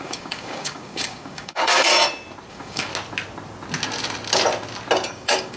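Metal clanking and clinking of an iron glass press mold and tools being handled. The loudest clatter comes about one and a half seconds in, followed by scattered lighter clinks and knocks.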